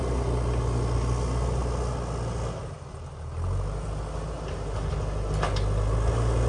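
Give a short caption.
JCB backhoe loader's diesel engine running hard as the front bucket pushes soil and boulders. The engine note sags and picks up again several times, with a few sharp knocks of rock.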